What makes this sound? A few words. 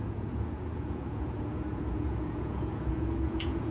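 kitchen utensils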